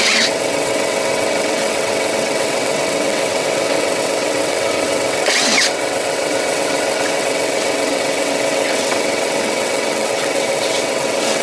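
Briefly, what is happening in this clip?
A power tool running steadily at a constant pitch.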